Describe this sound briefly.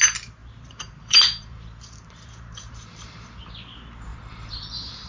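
Steel differential parts handled on a workbench: scattered clinks and knocks, a few ringing metallically.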